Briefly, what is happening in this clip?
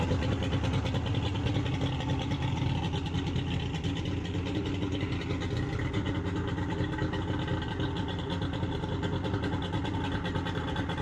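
Mercury 200 2.5L two-stroke V6 outboard running steadily at a fast idle.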